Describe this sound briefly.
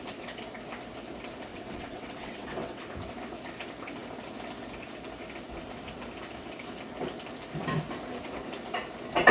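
Dishes, pots and utensils clinking in a kitchen.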